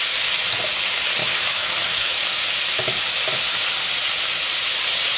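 Turkey breast strips sizzling steadily as they fry in clarified butter in a pan, with a wooden spatula stirring and turning them a few times.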